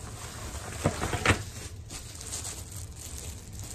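Plastic bag wrapping rustling and a few dull knocks as a plastic-bagged office chair cushion is handled inside its cardboard box, the loudest knocks coming between one and one and a half seconds in.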